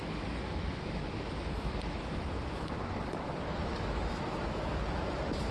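Steady rush of road traffic, with a few faint clicks.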